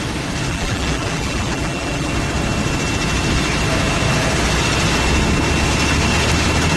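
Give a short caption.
Steady heavy-equipment noise of asphalt millings being unloaded from a bottom-dump truck into a Superior 48-inch Razertail truck unloader: engine and conveyor running.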